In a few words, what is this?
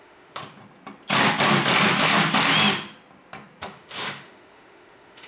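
cordless driver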